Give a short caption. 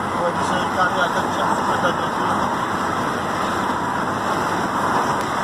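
Wind rushing over the microphone and road noise from a car driving with its window open, a steady rush.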